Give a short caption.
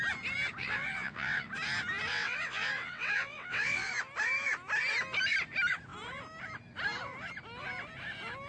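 A flock of gulls calling.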